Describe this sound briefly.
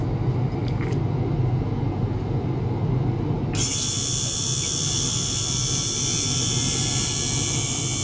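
Small liquid-circulation pump running with a steady low rumble as water is pumped through tubing into a glass jar.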